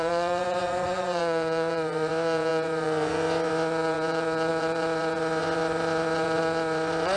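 Racing quadcopter's MT2204 2300kv brushless motors spinning 5045 bullnose tri-blade props, heard close from the onboard camera as a steady buzzing whine. About seven seconds in, the pitch dips sharply and swings back up as the throttle is cut and opened again.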